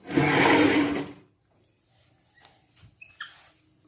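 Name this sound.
monkey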